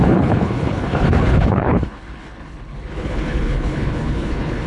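Loud outdoor rushing roar with wind buffeting the microphone, a noise the speakers liken to the sea in a heavy swell. About two seconds in it cuts off sharply as the car is shut, leaving a quieter low hum inside the car.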